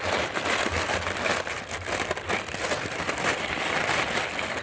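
Purple tissue paper crinkling and rustling steadily as a small wrapped gift is opened by hand.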